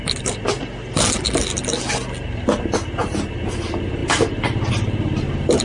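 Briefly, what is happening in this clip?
Cardboard box and foam packing inserts being handled: scattered knocks and scrapes.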